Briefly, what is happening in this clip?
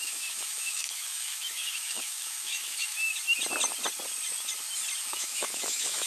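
Outdoor bush ambience: faint bird calls, scattered crackles and rustles, and a steady high hiss.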